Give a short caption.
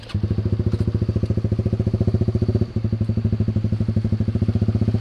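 Honda Sonic 150R's single-cylinder four-stroke engine running through a WRX GP5 MP1 aftermarket exhaust while riding under steady throttle.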